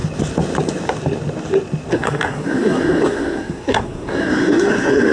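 Rowenta Steamforce DW9230 steam-generator iron: scattered light clicks and ticks as it works on the cloth, then a sharp click about three and a half seconds in, followed by a steady hiss of steam.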